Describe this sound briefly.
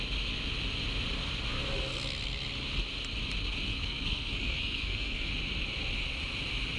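Yamaha XT660Z Ténéré single-cylinder motorcycle engine running as the bike is ridden along a dirt track.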